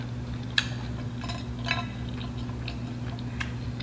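A person chewing a mouthful of crunchy battered corn dog with her mouth closed: a handful of short, sharp crunches and mouth clicks, spaced irregularly, over a steady low hum.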